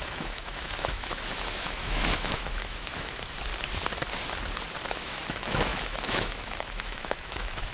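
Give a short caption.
Steady rain falling on a wet deck, with the rustle and flap of wet tent fabric being pulled out and spread by hand. Wind gusts rumble on the microphone now and then.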